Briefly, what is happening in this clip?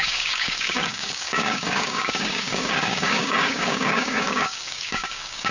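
Spice paste sizzling in hot oil in a large iron wok, with a metal spatula scraping and tapping against the wok in quick, irregular strokes.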